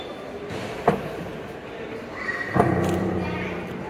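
Upright piano keys struck one at a time by an untrained child: a high treble note, a sharp note about a second in, then a loud low chord of several keys near three seconds that rings on and slowly fades.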